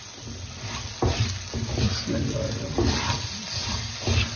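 Spatula stirring vegetable pieces through hot spiced oil in a wok, coating them in masala: a steady sizzle with the spatula scraping and knocking against the pan several times.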